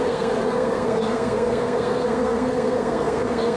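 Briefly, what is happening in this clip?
Many honeybees humming steadily at an observation hive's entrance, with faint short high ticks scattered through the buzz.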